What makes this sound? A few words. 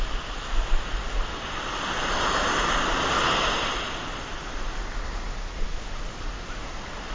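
surf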